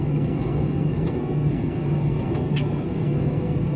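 Airbus A320 cabin noise while taxiing: a steady, low rumble from the jet engines at taxi power and the airframe, heard from a window seat over the wing, with a few light clicks.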